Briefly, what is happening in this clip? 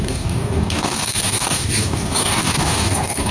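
Rustling and crinkling of plastic and bubble-wrap packaging, with scattered light clicks and knocks as parts of the grinder kit are handled and set down on a hard floor.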